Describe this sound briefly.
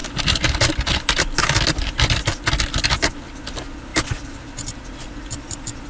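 Typing on a computer keyboard: bursts of quick key clicks with short pauses between them, over a faint steady hum.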